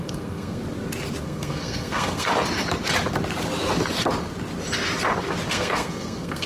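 Pages of a picture book being turned and handled: faint, irregular paper rustles and flicks, with a few light taps, over a faint steady hum.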